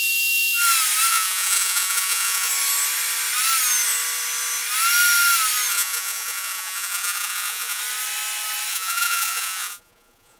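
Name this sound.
table saw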